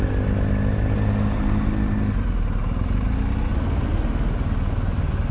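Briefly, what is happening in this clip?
Motorcycle engine running under way, a steady rumble with its pitch rising and falling as the revs change.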